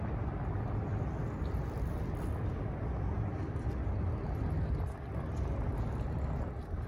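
Steady low rumble of city road traffic, even throughout with no single sound standing out.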